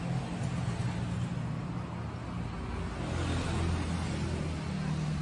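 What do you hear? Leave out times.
Street traffic.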